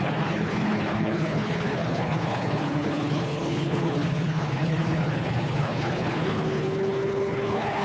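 A pack of stock cars racing on an oval, many engines running at once, their overlapping tones slowly rising and falling as cars pass. Near the end one engine's tone stands out, held steady for a couple of seconds.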